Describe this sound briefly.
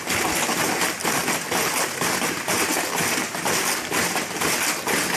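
Footfalls of a squad of cadets marching in step, many sharp scuffs and stamps of their shoes on the parade ground.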